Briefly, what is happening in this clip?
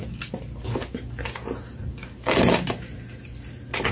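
Hands squeezing and swishing wet green-dyed gym chalk in a bowl of water: a series of short, separate wet squishes and sloshes.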